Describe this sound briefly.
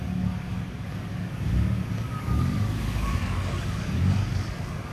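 Road traffic: motor vehicle engines running close by, a low rumble that swells a few times as vehicles pass.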